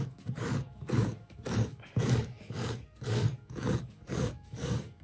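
Handheld pet-hair remover with a wooden handle and metal blade raked back and forth over stair carpet in quick strokes, about two scrapes a second, pulling up embedded pet hair.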